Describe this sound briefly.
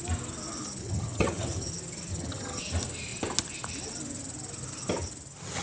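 Steady high chirring of insects in the vegetation, with leaf rustling and small sharp snaps as green chillies are pulled off the plants by hand.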